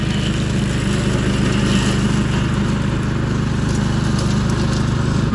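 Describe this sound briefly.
Billy Goat hydraulic walk-behind brush hog running steadily as it is pushed through tall brush and weeds, its engine note carrying a steady high whine.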